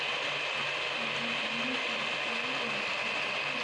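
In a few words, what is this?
frying food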